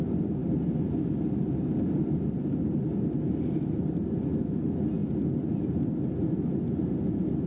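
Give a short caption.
Steady, loud rumble of an Airbus A320-214 airliner heard inside the cabin: its two CFM56-5B engines and the airflow around the fuselage.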